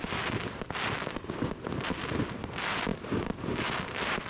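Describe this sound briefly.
Professional fireworks display: a fast stream of shell launches and bursts, the bangs coming close together.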